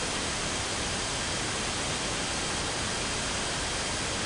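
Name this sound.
static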